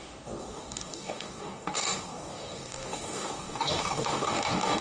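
Sewing machine being handled with cloth under its foot: a few small clicks and one sharp click about two seconds in. Near the end the machine starts stitching, a rapid even ticking that grows louder.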